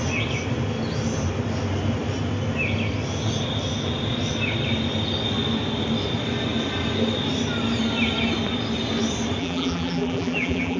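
Outdoor background: short high bird chirps every second or two, and a long steady high-pitched buzz from about three and a half seconds in until near the end, over a constant low hum.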